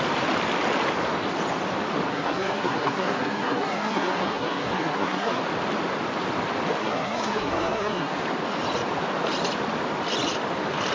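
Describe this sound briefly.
Mountain trout stream rushing over shallow riffles, a steady even wash of moving water.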